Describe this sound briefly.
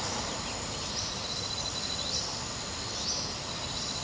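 Tropical forest ambience.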